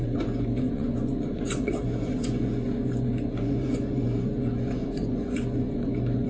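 A person chewing a pressure-cooked chicken bone soft enough to eat, giving small irregular crunching clicks, about a dozen over several seconds. A steady low hum runs underneath.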